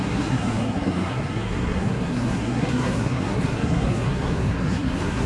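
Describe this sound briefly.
Double-stack intermodal freight cars rolling past close by: a steady rumble and clatter of steel wheels on the rails, with a few sharp knocks from the cars along the way.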